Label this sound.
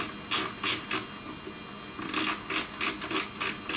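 oscilloscope knob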